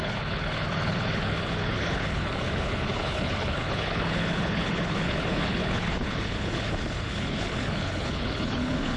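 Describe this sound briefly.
Honda motorcycle engine running on the move, a steady low drone under wind and road noise.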